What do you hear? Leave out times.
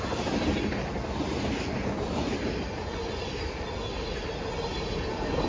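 Freight cars of a CSX freight train rolling past at speed: a steady loud rumble, with the wheels clicking over rail joints in quick clusters.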